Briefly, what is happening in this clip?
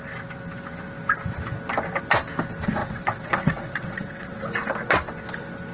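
Pneumatic nail gun firing.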